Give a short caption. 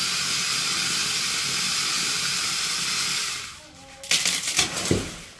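Cordless electric chainsaw (Edon 10-inch) cutting through a small tree trunk.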